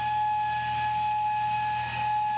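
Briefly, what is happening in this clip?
Miniature zoo train running past on its track.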